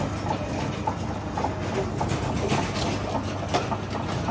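Electric screw-type juice extractor running as it crushes fruit: a steady motor drone with scattered crackles and knocks from the pulp being pressed through.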